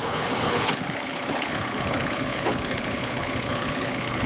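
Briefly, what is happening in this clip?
Film projector running with a steady, fast mechanical clatter and a faint hum.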